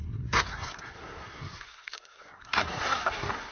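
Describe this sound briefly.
Sea water sloshing and splashing against the side of a small outrigger boat while a fishing line is hauled in by hand.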